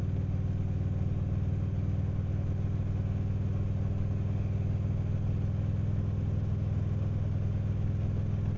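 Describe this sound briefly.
Harley-Davidson motorcycle's V-twin engine running steadily at cruising speed, with wind rush over it.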